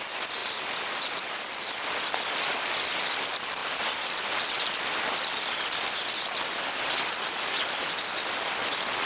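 Large driftwood bonfire burning, with dense, continuous crackling and hissing of the flames, mostly high-pitched.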